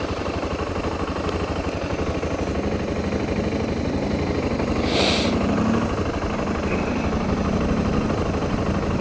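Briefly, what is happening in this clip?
Motorcycle engine running under wind rush on the camera microphone.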